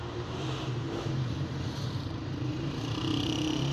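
An engine or motor running steadily: a low hum with a higher tone above it, over a background of noise.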